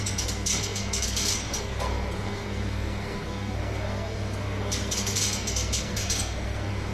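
Conveyor dishwasher with a motorised unloader running with a steady low hum. Two bursts of clinking ware come over it, about half a second in and again from about four and a half seconds in.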